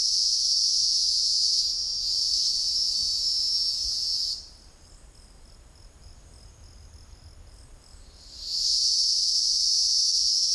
Soundscapes > Nature
Cicadas chirping in the jungle
Cicadas are chirping in the Tenorio National Park in Costa Rica. Recorded with an Olympus LS-14.
jungle, insects, crickets